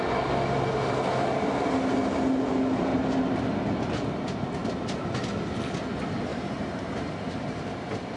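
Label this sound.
freight locomotive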